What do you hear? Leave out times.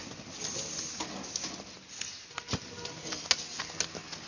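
Irregular sharp clicks and taps over a faint steady hiss.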